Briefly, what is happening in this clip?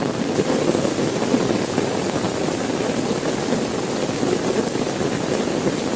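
Steady rain falling on a car's windows and body, heard from inside the car as an even, unbroken patter.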